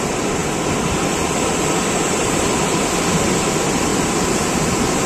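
Small sea waves breaking and washing onto the shore, a steady rush of surf.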